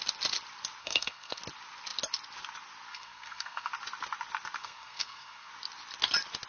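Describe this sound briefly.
Irregular light metallic clicks and clinks as a sheet-metal inter-cylinder baffle and its spring hook are worked into place between the cylinders of a Lycoming O-320 aircraft engine.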